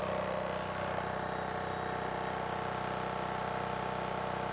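Makita 40V XGT AC001GZ brushless 2-gallon Quiet Series air compressor running steadily with an even, low-pitched hum as it recovers, refilling its tank after nailing.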